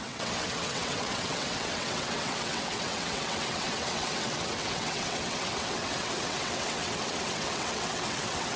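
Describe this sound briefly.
Steady rush of water from a small waterfall and the stream below it, an even splashing hiss.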